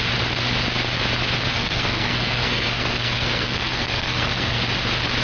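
Steady hiss with a low steady hum and a few faint clicks: the background noise of an old film soundtrack.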